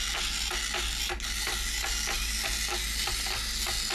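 Hexbug Spider robotic toy walking under remote control: its small electric motor and gear-driven legs make a steady run of rapid clicks, about five a second, over a light whir.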